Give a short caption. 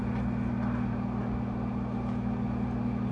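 Steady hum of a projector's cooling fan with a constant low electrical drone underneath, no change in pitch or level.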